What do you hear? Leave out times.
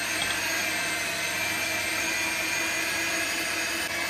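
Electric stand mixer running a meat-grinder attachment, its motor whining steadily while it grinds tomatoes and bell peppers into pulp. The pitch of the whine shifts a few times as the grinding goes on.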